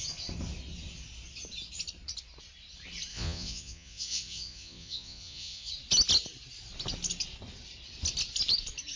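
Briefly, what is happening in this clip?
A crowded cage of lovebirds chattering and screeching in a continuous shrill din. A few sharp knocks break through it.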